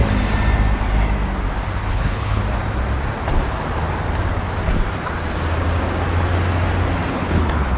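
H0 model tram running on the layout track close by, a steady low motor hum and wheel rumble with a few faint clicks.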